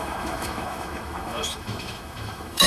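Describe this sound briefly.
A socket wrench on a cylinder head nut.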